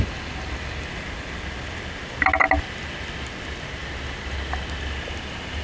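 Steady underwater hiss picked up through a submerged camera. About two and a half seconds in comes a short, loud burst of four or five rapid buzzing pulses, with a faint low downward sweep near the start.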